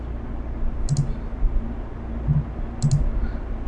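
Computer mouse clicking: three sharp clicks about one to two seconds apart, over a low steady hum.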